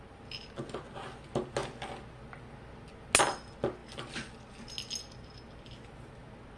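Light metal clicks and clinks of a split key ring and small keychain hardware being worked by hand. The sharpest clink comes about three and a half seconds in, with faint tinkles after it.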